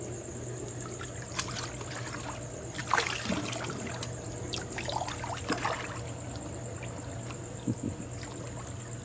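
Water splashing and sloshing as a person steps down into a hot tub and sits in it, loudest about one and a half seconds in and again from about two and a half to five and a half seconds in, over a steady low hum.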